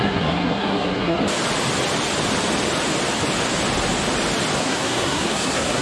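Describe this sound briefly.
Steady rushing of a jungle waterfall, its tone shifting abruptly a few times.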